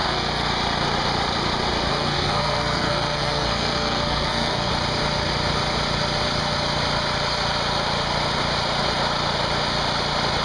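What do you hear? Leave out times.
Small engine of a 2500 psi pressure washer running steadily, with the hiss of the high-pressure water jet spraying onto the turbine disc.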